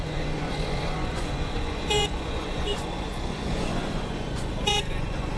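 KTM 250 Duke's single-cylinder engine running steadily on the move. About two seconds in, and again about four and a half seconds in, a vehicle horn gives a short toot.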